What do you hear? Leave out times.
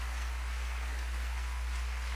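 Audience applauding, an even wash of clapping that holds steady, over a steady low hum.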